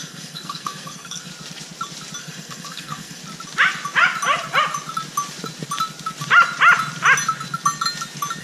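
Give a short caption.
Livestock bells on a flock of sheep ringing steadily as the flock moves.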